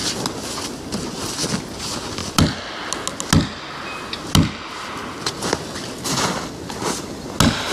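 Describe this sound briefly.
Felling wedges being pounded into the cut of a hickory tree, a sharp striking knock at each blow.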